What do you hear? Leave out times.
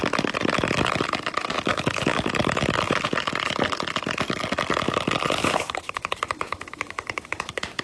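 Rapid fingertip tapping and scratching on objects held close to the microphone, a fast, unbroken patter of small clicks.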